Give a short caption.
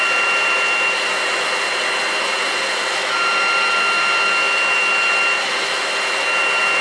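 Workshop dust extractor running steadily together with a wood lathe turning at reduced speed, an even rushing noise with a steady whine, while abrasive is held to the spinning wooden bowl.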